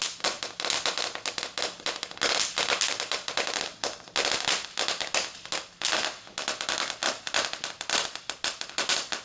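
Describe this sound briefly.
A Cracker Barrel crackling ground firework burning, giving off a rapid, uneven, unbroken string of small sharp pops and crackles.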